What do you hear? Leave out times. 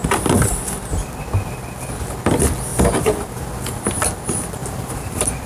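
Fingers squishing, poking and pressing a lump of fluffy slime made from glue and shaving cream, giving irregular sharp clicks and pops, some of them loud, for slime ASMR.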